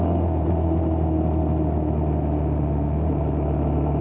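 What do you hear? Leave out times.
A vehicle's engine running steadily at cruising speed, a continuous low hum with road noise.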